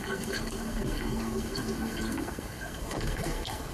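Rum trickling and dripping from a wall-mounted bar optic into a glass, faint, with small clicks of the glass and dispenser.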